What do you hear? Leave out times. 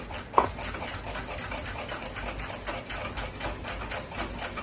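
Small sharp clicks and taps of the steel clock gong rod being worked into its brass mounting block.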